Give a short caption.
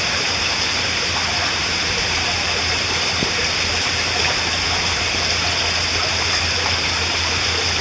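Waterfall running down a rock cliff into a plunge pool: a steady, even rush of falling water that does not change.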